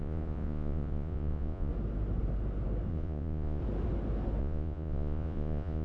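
Steady rush of wind buffeting the microphone on a moving tour boat, with the boat's engine running underneath.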